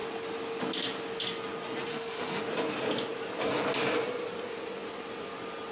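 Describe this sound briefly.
Baby squirrels scrambling on a wire cage: a few short clatters and rattles of claws on the wire mesh.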